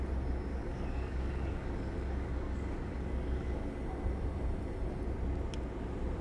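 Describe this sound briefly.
Concrete mixer truck's diesel engine running steadily while its drum discharges concrete down the chute into a crane bucket.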